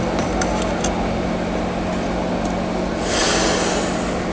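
Light metallic clicks of a BGA reballing stencil being handled on an IC holder jig, then a short hiss of air lasting about a second, about three seconds in, over a steady low hum.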